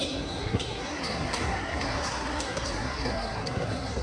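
Basketball game in a gym: a ball bouncing on the hardwood and many short high sneaker squeaks over a steady din that echoes in the hall.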